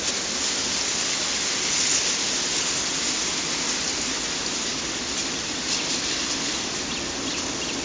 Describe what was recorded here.
sitting at the lake and listening to white noises of reeds